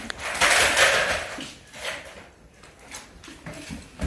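A puppy and a cat scuffling together on a hardwood floor. There are a couple of clicks, then a loud burst of scrabbling noise about half a second in that lasts about a second, followed by softer scuffs.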